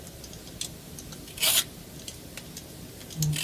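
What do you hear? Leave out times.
Vegetable peeler shaving thin strips off a peeled daikon radish.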